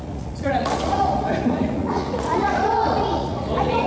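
Children's voices and chatter carrying through a large, echoing sports hall. There are a few faint sharp knocks, such as shuttlecock hits.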